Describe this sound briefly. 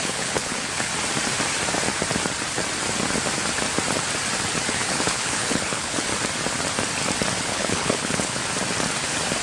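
Steady rain falling, a dense even hiss.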